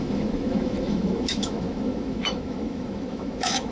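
Steady background hum of a restaurant cooking line, with four short metallic clinks of metal tongs against a sauté pan and plate as chicken is served from the pan.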